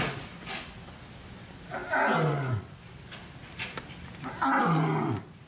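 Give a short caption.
A male lion roaring.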